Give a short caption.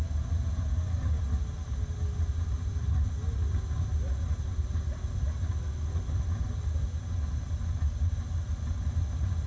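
Steady deep rumble of snowstorm wind.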